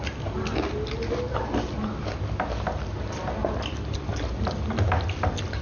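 Hands mixing rice with dal on steel plates, along with chewing: scattered small wet clicks and smacks.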